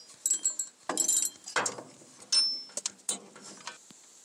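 Metal clinking and clicking of tools and parts as the front-mount distributor is refitted on a 1948 Ford 8N tractor's engine. A string of sharp, irregular clinks, thinning out and going faint near the end.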